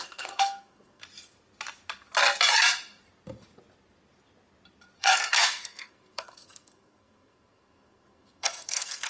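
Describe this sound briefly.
Corelle Winter Frost White glass plates clinking and scraping against one another as they are lifted from the stack, along with cardboard packing being handled. The sound comes in several short bursts.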